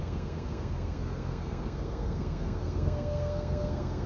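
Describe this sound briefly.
Engine rumble and wind noise from a ride on the harbour, in several clips cut together.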